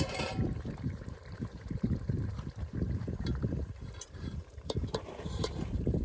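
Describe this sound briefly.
Runny oily tomato-and-spice tempering (vaghar) sloshing and trickling in an aluminium pot as a metal ladle stirs and scoops it, with sharp clinks of the ladle against the pot.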